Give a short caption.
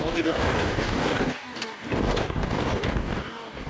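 Renault Clio R3 rally car's four-cylinder engine heard from inside the cockpit, pulling hard with its pitch rising and falling.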